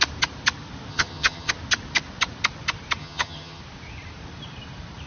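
A quick series of about fourteen sharp clicks, about four a second, with a short pause about a second in, stopping about three and a half seconds in.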